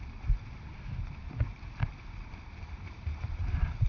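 Swimmers splashing in an indoor pool, heard muffled under a low rumble, with a few dull knocks that come more often near the end.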